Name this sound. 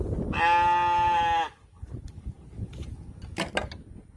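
sheep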